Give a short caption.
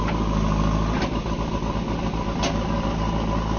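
JCB 3DX backhoe loader's diesel engine running steadily while it loads soil into a tractor trailer.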